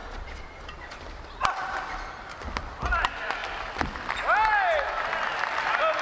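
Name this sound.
badminton rally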